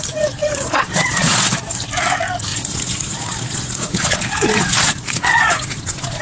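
Water from a kitchen tap running into a plastic basin of Napa cabbage, with chickens clucking in the background in short scattered calls.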